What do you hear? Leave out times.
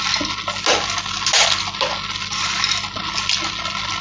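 A spatula stirring in a pan of sweet rice, with a few sharp clicks and taps as it works and nuts and raisins go in, over a faint sizzle of the sugar syrup cooking.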